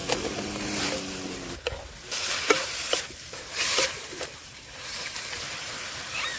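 Banana flower sizzling as it fries in a hot metal kadhai, stirred with a wooden spatula that scrapes against the pan several times.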